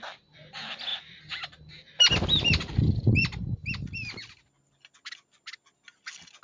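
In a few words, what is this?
birds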